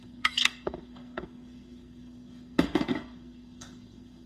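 Dishes clinking as pickled snow fungus and onion slices are scraped off a ceramic plate into a plastic mixing bowl. A few sharp clinks come in the first second and a half, then a louder clatter about three seconds in, over a steady low hum.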